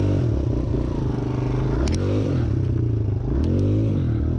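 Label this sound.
dirt bike engine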